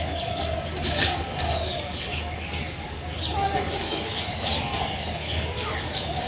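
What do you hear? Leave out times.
Bangles on the wrists clinking now and then as the arms move, a few sharp short clinks over a faint background hum.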